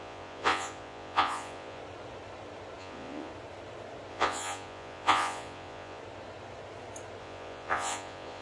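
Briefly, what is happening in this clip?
Kitchen knife knocking on a wooden cutting board and a stainless steel bowl as diced imitation crab is scraped off the board into the bowl.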